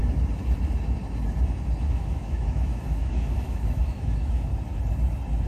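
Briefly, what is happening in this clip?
Steady low outdoor rumble with no clear events in it.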